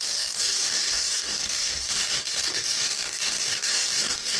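MIG welder arc running, a dense steady crackle, cutting off abruptly near the end.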